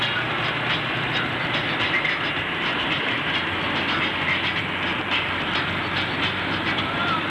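Steady drone of a car driving at speed, heard inside the cabin: a constant low engine hum under road noise.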